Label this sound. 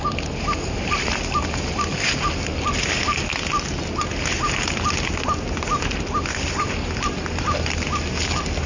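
bird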